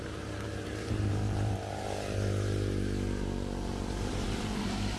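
A motor vehicle's engine passing close by, coming up suddenly about a second in and then fading away, over a steady hiss of rain.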